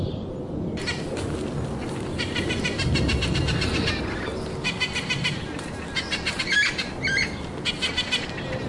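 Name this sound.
budgerigar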